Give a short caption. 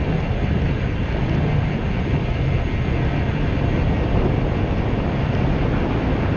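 Steady wind rush on a GoPro camera's microphone from a road bicycle ridden at speed, with the rolling noise of the bike on the pavement.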